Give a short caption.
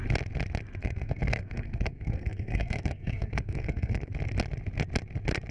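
Wind buffeting the microphone and a bike rattling over rough trail as dogs pull it along.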